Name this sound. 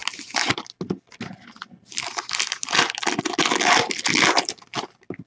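card pack wrapper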